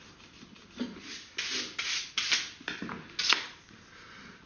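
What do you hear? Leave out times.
Cloth rubbing and wiping over the plastic engine cover of a Honda GCV160 mower engine, in irregular strokes.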